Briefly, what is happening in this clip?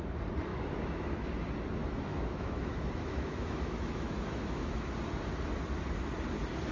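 R32 subway train pulling into the station on the express track: a loud, heavy rumble of wheels on rail.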